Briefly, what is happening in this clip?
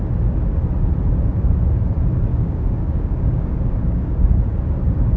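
Steady low rumble of a car cruising at motorway speed, heard from inside the cabin.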